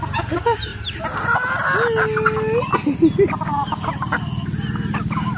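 Native chickens clucking and chirping around feed, many short calls overlapping, with one long held call about one and a half seconds in.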